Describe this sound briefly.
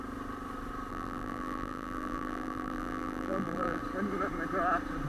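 Suzuki DR650's single-cylinder engine running at a steady speed on a gravel road.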